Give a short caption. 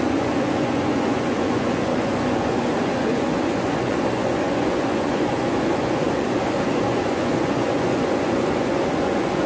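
Steady drone of running plant machinery, an even fan-like rush with a few constant hum tones through it.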